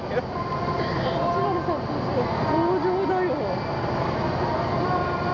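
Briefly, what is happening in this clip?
Chatter of many people in a crowd of onlookers, no single voice standing out, over a steady low rumble.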